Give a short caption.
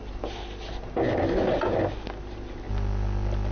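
Quilted fabric rustling with small clicks and knocks as the mat is shifted into place under a sewing machine's presser foot.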